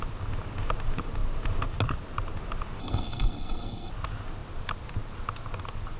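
Fatbike rolling along a dirt trail strewn with dry leaves: a steady low rumble from the fat tyres and the bike's shaking, with scattered clicks and rattles and one sharp knock about one and a half seconds in.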